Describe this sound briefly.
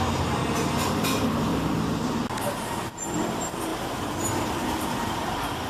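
Street traffic.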